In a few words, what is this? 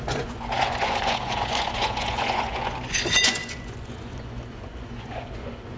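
cocktail shaker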